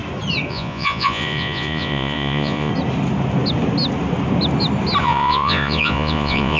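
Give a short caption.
Young chickens peeping over and over: many short, high, falling peeps.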